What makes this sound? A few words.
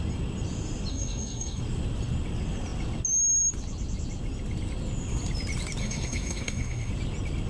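songbird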